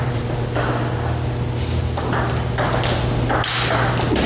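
Celluloid-style table tennis balls ticking off bats and the table in rallies: a series of sharp ticks at uneven intervals, over a steady low hum. Near the end there is a louder, fuller burst of sound.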